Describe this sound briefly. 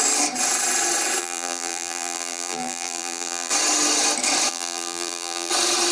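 A turning tool cutting a spinning glued-up wood vase blank on a wood lathe, giving a continuous scraping hiss of shavings over the lathe motor's steady hum. Several brief gaps come where the tool comes off the wood.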